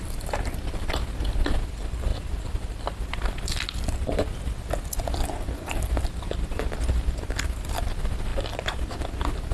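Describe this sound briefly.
Close-miked chewing of a mouthful of food, with irregular sharp mouth clicks and crunches throughout.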